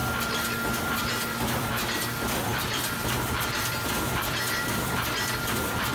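JK-AW-1200 automatic chicken cage welding machine running, resistance-welding cross wires onto wire mesh: a rapid, uneven stream of sharp clicks and snaps over a steady hum.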